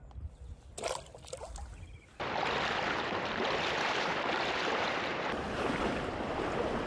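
Shallow river water splashing and rushing as a person wades through it beside a kayak, starting abruptly about two and a half seconds in. Before that it is fairly quiet, with a single knock about a second in.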